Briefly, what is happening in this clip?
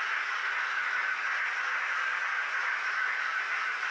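Steam locomotive sound from a sound-fitted N gauge GWR Castle model's DCC decoder and small speaker: a steady hiss of steam with no chuffing rhythm.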